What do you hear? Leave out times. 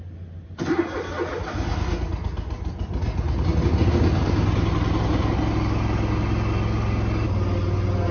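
Zero-turn mower's engine being started.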